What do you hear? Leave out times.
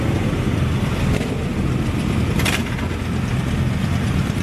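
Motorcycle engines idling with a steady low rumble.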